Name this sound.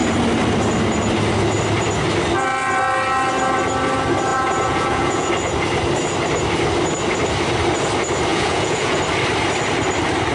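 train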